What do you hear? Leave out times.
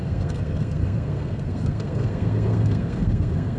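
Car engine and tyre rumble heard from inside the cabin while driving slowly off a ferry's vehicle deck and over the linkspan.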